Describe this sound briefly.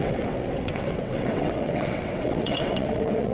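Footsteps and gear rustle from a player moving over a debris-strewn floor.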